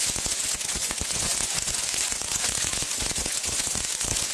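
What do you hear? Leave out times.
Many fireworks held up on long poles going off together: a dense, continuous crackle of small pops over a steady hiss of sparks.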